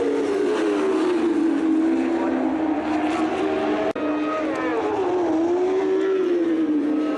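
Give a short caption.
Moto2 racing motorcycles' 600 cc four-cylinder engines running hard, their pitch rising and falling repeatedly as the bikes accelerate, brake and go past.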